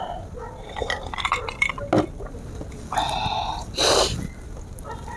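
A drinking glass is set down on a table with one sharp knock about one and a half seconds in. A brief vocal sound and a breathy exhale follow after the drink, among small eating and table sounds.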